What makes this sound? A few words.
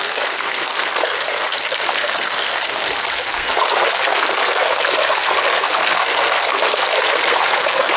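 stream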